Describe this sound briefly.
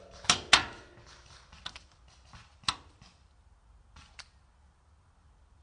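Scattered single sharp pops of paintball play: markers firing and balls smacking cover.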